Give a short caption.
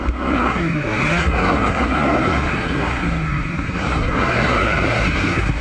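Motocross dirt bike engine revving up and easing off again and again as it is ridden hard around a dirt track, heard from the rider's helmet camera. Occasional knocks and rattles break in over the engine.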